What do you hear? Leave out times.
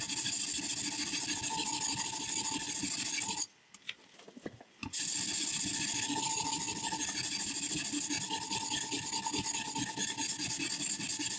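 Sharpening stone stroked rapidly back and forth along a scissor blade on a guided sharpening system.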